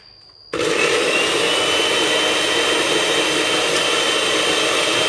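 Electric blender switched on suddenly about a second in, running steadily as it grinds a chili sambal paste, with a thin steady whine above the grinding.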